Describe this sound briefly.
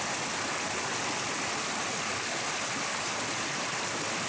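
Flowing stream water rushing steadily and evenly, with no breaks or changes.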